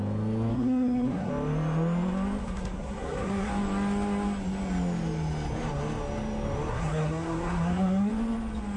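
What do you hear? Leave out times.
Peugeot 205 GTi6 rally car's engine heard from inside the cabin at full stage pace, its pitch climbing and falling again and again as it is driven through the gears and lifted for corners.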